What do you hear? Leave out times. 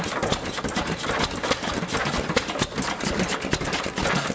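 Vintage Lister single-cylinder stationary engine running steadily, with a rapid, even mechanical clatter.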